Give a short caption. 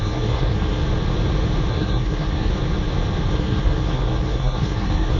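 Steady noise of Blue Angels F/A-18 jets and rushing airflow, picked up by a camera mounted on the outside of the jet's underside, with a constant low hum running through it.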